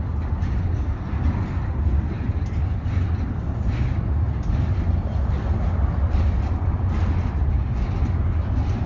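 Double-stack intermodal freight train rolling past: a steady low rumble of steel wheels on the rails, with frequent clanks and rattles from the well cars.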